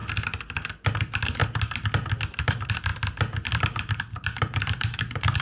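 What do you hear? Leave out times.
Typing on an E-Dra EK361W 60% mechanical keyboard fitted with red linear switches.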